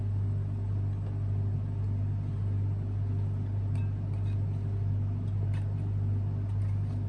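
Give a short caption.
Refrigeration compressor of a rolled-ice-cream cold plate running with a steady low hum, with a few faint ticks over it.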